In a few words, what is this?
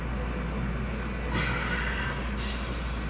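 breathing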